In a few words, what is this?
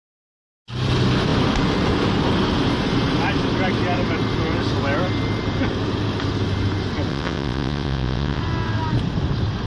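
convertible roof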